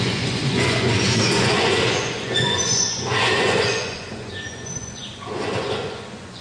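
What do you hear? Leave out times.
Several motor-driven kinetic sculptures running at once: a low steady motor hum under metallic rattling, clatter and high squeaks, fading out steadily.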